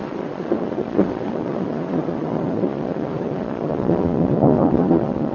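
Thunder rumbling and rolling, growing louder about three and a half seconds in, over a steady hiss of rain.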